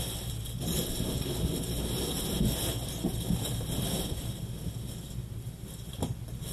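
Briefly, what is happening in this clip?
Steady background hiss and hum with scattered faint knocks and clicks.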